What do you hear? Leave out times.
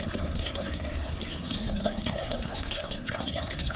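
Steady trickling and bubbling water, an even running splash full of fine droplet crackle, as from an aquarium's filter outflow or air bubbles breaking at the surface.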